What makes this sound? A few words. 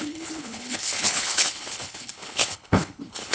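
packaging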